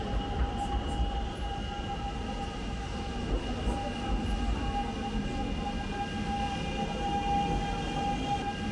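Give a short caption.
Electric commuter train pulling into a station, with a low rumble and a steady high-pitched squeal as it brakes.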